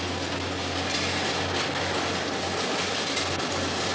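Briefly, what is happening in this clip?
Fish-processing line running: a steady machine hum with scattered light clinks and rattles of fish and metal trays being handled.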